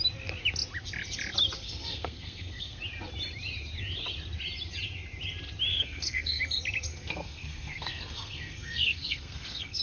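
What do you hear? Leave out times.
Small birds chirping and singing, with a few fast trills, over a few faint knocks.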